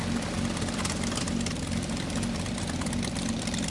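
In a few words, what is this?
motorbike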